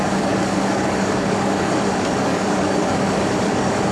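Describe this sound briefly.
Steady hiss with a constant low hum, with no change in level or pitch.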